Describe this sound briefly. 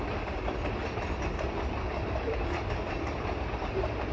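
Freight train of covered grain hopper cars rolling steadily past: a continuous rumble of steel wheels on rail with light clicking.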